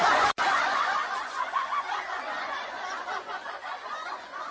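Canned laughter: a crowd of many people laughing together. It starts abruptly, has a short break about half a second in, and slowly grows quieter.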